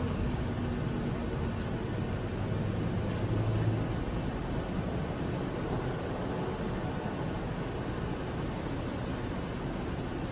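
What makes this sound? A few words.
siren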